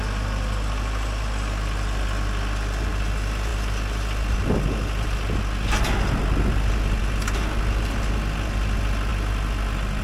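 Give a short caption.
Case IH Farmall 45A compact tractor's diesel engine running steadily, growing louder in three stretches as the tractor moves and works its front loader. A few sharp knocks come through in between.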